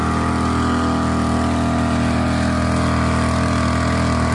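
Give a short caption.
Knapsack power sprayer's small engine running steadily at a constant speed while it pumps spray.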